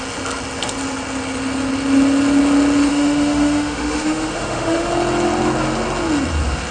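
A faint, steady engine hum that slowly rises in pitch for about six seconds, then glides up and stops, with a low rumble following near the end.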